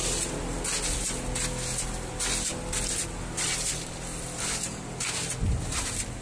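Footsteps scuffing irregularly on a gritty cave floor, about one or two a second, over a faint steady hum.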